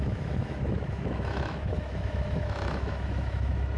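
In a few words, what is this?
loader engine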